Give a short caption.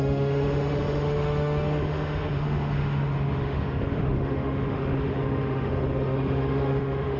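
Motorcycle engine running while riding.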